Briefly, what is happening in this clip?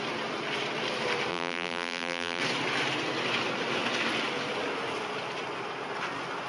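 Range Rover engine running as the 4x4 struggles on a slight muddy incline, with a steady wash of engine and tyre noise.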